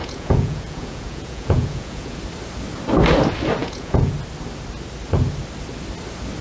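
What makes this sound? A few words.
knocking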